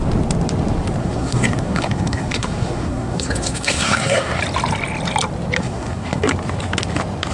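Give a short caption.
Water poured from a plastic bottle into a steel camp mug.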